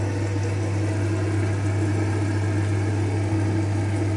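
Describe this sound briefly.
Bosch VarioPerfect front-loading washing machine running a wash cycle: a steady motor hum with water and laundry churning in the drum.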